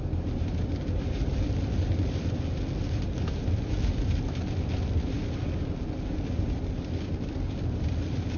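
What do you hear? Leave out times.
Steady road noise of a vehicle driving on a wet motorway in the rain: a low rumble with a hiss of rain and tyre spray on top.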